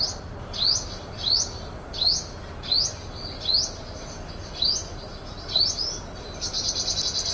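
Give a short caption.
Sunbird calling.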